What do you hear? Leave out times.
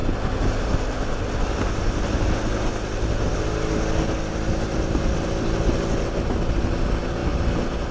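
BMW F800's parallel-twin engine running at a steady highway cruise, under a heavy rush of wind noise.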